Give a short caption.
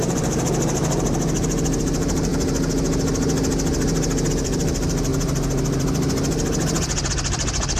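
Robinson R44 helicopter heard from inside the cabin in flight: its six-cylinder piston engine and rotors drone steadily with several fixed tones.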